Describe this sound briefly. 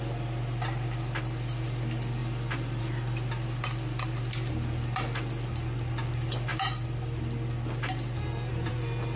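Metal kitchen tongs clinking against a ceramic baking dish as roasted carrots are set into it: a few sharp clinks.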